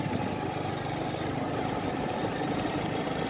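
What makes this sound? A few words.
engine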